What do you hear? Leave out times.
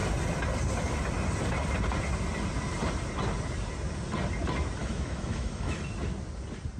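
Narrow-gauge steam train carriages rolling past on the track: a steady low rumble with wheels clicking over the rail joints.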